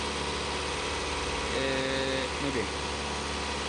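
Car engine idling steadily, heard close up at the open engine bay of a Mitsubishi Outlander.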